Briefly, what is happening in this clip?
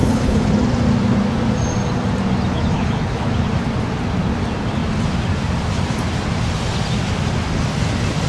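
ACA P-15 Penetrator outdoor warning siren winding down: its tone slowly falls in pitch and swells and fades as the rotating horn sweeps past.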